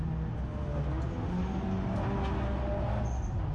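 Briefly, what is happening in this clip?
A car's engine heard from inside the cabin, pulling hard on a fast run.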